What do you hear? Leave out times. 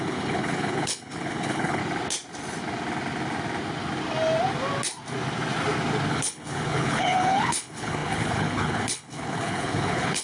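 Hammer blows on a red-hot steel blade on a post anvil, struck through a handled top tool held on the blade.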